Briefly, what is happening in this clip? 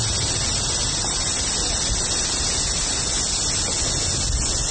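Niiniizemi (Kaempfer cicada, Platypleura kaempferi) singing: a steady, high-pitched continuous buzz.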